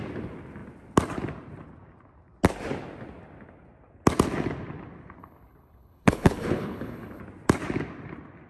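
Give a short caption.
A 500-gram, 25-shot consumer firework cake firing its shots in sequence.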